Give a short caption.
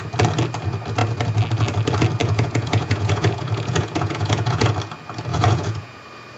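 A lock rake scrubbed rapidly in and out over the pins of a six-pin Mila euro cylinder, under tension, with a key left in the other side.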